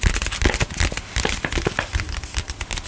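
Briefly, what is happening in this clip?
Close-miked ASMR tapping: dense runs of quick taps and clicks.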